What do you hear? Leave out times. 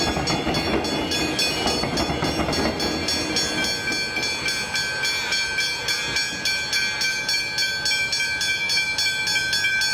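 Level crossing warning bells ringing in a steady rapid rhythm.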